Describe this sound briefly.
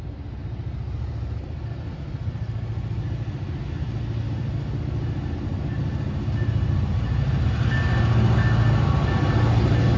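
Diesel freight locomotive approaching under power, its engine drone growing steadily louder.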